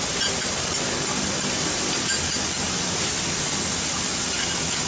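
Bean sprouts sizzling on a hot steel teppanyaki griddle as they are stirred with spatulas: a steady, loud hiss.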